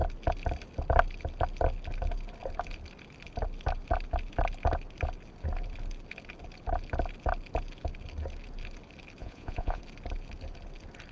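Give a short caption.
Underwater sound picked up by a speargun-mounted camera: water moving and gurgling, with scattered sharp clicks and a few heavier knocks.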